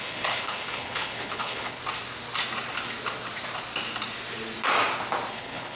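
Light, irregular ticking of a self-tapping screw being driven by hand through a connector into aluminium tubing, with one sharp knock about four and a half seconds in.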